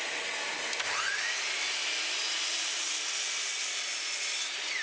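Mitre saw switched on about a second in with a click, its motor whining up to speed, then cutting through a small block of red gum. Near the end the motor winds down with a falling whine. A steady hiss runs underneath.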